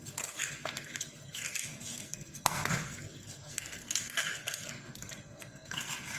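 Eggshells cracking and crunching as eggs are broken open by gloved hands over a mixing bowl, with irregular crackles and one sharp crack about two and a half seconds in.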